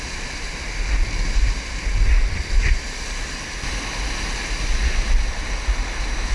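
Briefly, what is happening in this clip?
Whitewater rapids rushing steadily around a pinned raft, with low rumbling buffets on the microphone.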